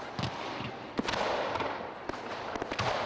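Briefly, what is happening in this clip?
Aerial fireworks going off in quick succession: a dense run of bangs and crackling, with a couple of short whistles.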